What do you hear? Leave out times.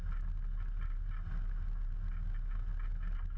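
Ikarus C42's 100 hp Rotax four-cylinder engine and propeller running steadily at low power while the aircraft taxis.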